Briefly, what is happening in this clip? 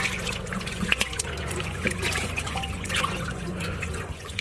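Shallow water splashing and dripping as hands scoop up small live climbing perch.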